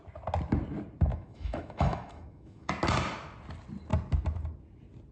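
A push-down plastic vegetable dicer knocking and thunking as a potato is pressed through its grid blade and the lid is lifted and handled. There are about eight separate knocks, the loudest just under three seconds in.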